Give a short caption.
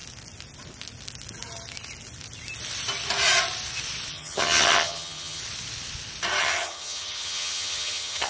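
Noodles and sliced peppers sizzling on a Blackstone flat-top steel griddle, while metal spatulas scrape and clack against the cooking surface as the food is tossed.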